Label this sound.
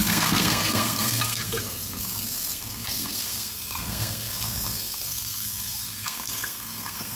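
kitchen tap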